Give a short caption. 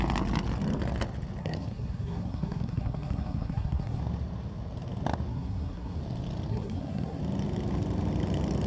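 Motorcycle engines running at highway cruising speed, heard from the rider's seat with wind rushing over the helmet-mounted microphone.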